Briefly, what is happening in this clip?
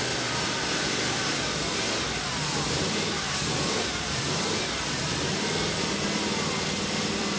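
Ford FE V8 of a 1973 Ford F100 running, its speed rising and falling a little as the throttle is worked by hand at the carburetor during tuning.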